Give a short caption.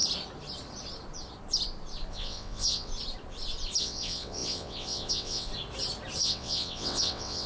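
Birds singing in a steady, dense chorus of quick high chirps, with a faint low rumble underneath.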